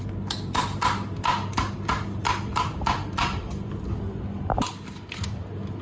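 A quick run of about ten sharp knocks, roughly three a second, then two softer knocks about a second later.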